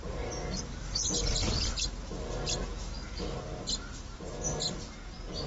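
Green parakeets giving short, high chirps on and off, with a louder flurry about one and a half seconds in and a quick run of chirps near the end.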